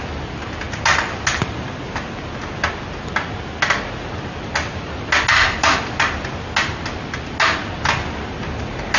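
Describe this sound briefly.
Wood fire crackling in the firebox of a Nordica Candy wood-burning stove: irregular faint snaps and pops.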